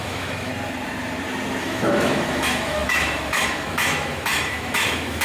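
A run of about nine sharp knocks, roughly two a second, starting about one and a half seconds in, over a steady low hum.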